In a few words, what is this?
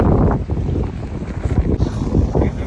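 wind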